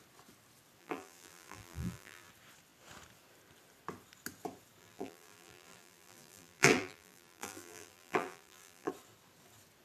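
Wooden spoon knocking and scraping against a stainless steel pot while stirring thick, crumbly halva: about ten irregular taps, the loudest about six and a half seconds in.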